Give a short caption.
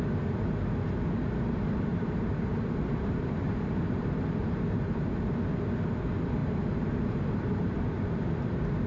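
Steady cabin noise inside an Airbus A220 in flight, a constant low rumble of airflow and its Pratt & Whitney PW1500G geared turbofan engines, heard from a window seat over the wing.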